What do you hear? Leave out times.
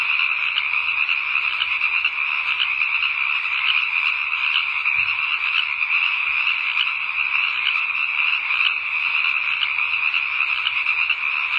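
Steady night chorus of frogs, many calls overlapping in a dense, unbroken wall of sound.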